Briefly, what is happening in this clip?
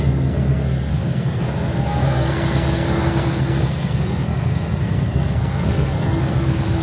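Scania OmniLink city bus heard from inside the passenger cabin while driving.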